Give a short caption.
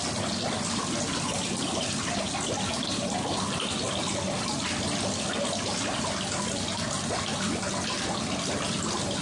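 Steady splashing of water falling from a small wall waterfall into a koi pond, with small splashes from koi crowding at the surface.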